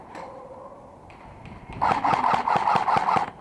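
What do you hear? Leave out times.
Airsoft guns firing.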